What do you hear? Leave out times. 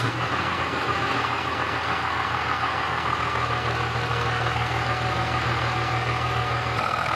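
A 6.7 Cummins inline-six turbodiesel is started for the first time after an S&B cold air intake was fitted.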